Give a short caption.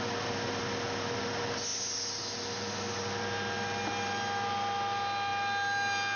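US Concepts Hauncher notching machine running, its cutters whining over a steady motor hum as it cuts finger-joint notches in the ends of wooden beehive box boards.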